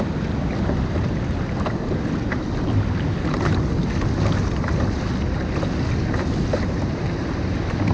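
Steady wind noise on the microphone over rough sea, with small splashes and taps of water around a kayak.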